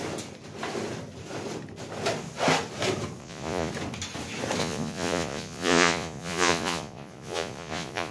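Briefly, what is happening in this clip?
Perforated cardboard filter panels being handled and pushed into a sheet-metal spray-booth frame.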